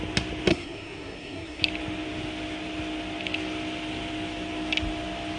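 Steady two-tone mechanical hum in a kitchen, with three sharp knocks about half a second to half a second in and a few faint ticks later.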